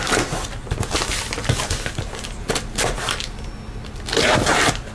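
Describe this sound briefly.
Sealed cardboard shipping case handled and turned over by hand: irregular scrapes and rustles of cardboard.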